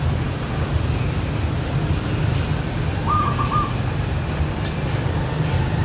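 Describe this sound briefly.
Zebra dove calling.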